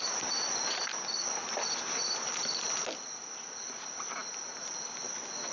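Insects chirping steadily, a high pulsing chirp a couple of times a second over a constant high hum. Over it come scattered small clicks and scrapes as a plastic window trim strip is pried and pulled out of a Beetle's rear window rubber seal, with a sharp click about three seconds in.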